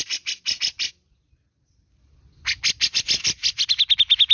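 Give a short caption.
Grey-cheeked bulbul (cucak jenggot) calling in repeated harsh, rattling phrases, the besetan calls.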